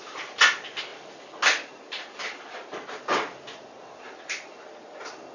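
A few scattered short clicks and knocks, roughly one a second, with only a low hiss between them.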